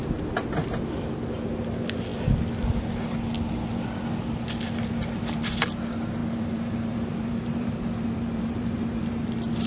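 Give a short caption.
Car doors and chrome door handles of a 1963 Chrysler New Yorker wagon being worked by hand: scattered clicks and clunks of the latches and handles.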